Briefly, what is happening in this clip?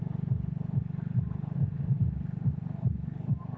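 Motorcycle engine running steadily as it is ridden, a low hum with irregular short thumps.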